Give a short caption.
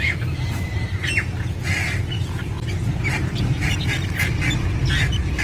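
Birds chirping and calling in short repeated notes over a steady low rumble.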